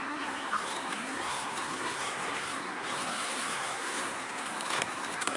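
Birds calling faintly over a steady hiss of open-air ambience, with a low wavering murmur like distant voices.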